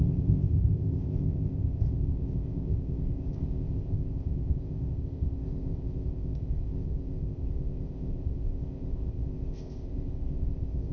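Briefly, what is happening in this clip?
Airbus A321neo cabin noise heard at a window seat on approach: a steady, deep rumble of engines and airflow, with a few faint clicks.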